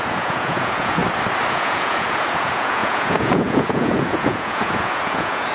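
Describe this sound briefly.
Wind on the microphone and rustling in dry leaves and pine needles, with scattered soft crunches and thuds.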